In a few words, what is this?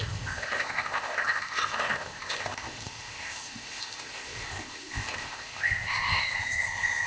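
rooster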